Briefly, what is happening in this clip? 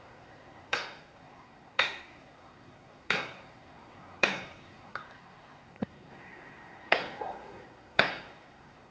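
A large knife chops again and again into a hanging goat carcass, hacking through bone along the backbone and ribs.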